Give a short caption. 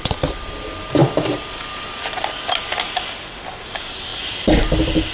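Scattered clicks and light knocks.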